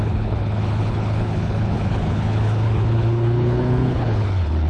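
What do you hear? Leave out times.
The Meyers Manx buggy's 1935cc air-cooled Volkswagen flat-four is running under way with the top open.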